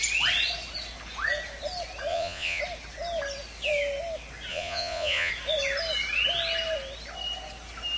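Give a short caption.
Jungle ambience of many birds chirping and calling, with quick whistled notes sweeping up and down.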